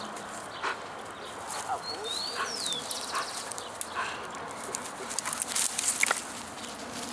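A dog makes short, separate noises while tugging at a plastic frisbee that a person is holding. A bird warbles briefly about one and a half to two and a half seconds in.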